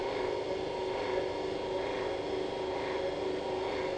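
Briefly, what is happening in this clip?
Arthroscopy equipment running.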